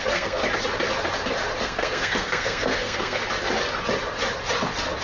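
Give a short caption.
Wire whisk beating egg yolks and sugar in a glass mixing bowl.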